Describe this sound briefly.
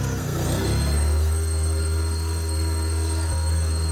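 Parkside PISE 800 A1 inverter generator's 56cc petrol engine speeding up as an 800 W canister vacuum cleaner is switched on: the vacuum motor spins up with a rising whine, and the generator's engine note steps up and holds steady under the load.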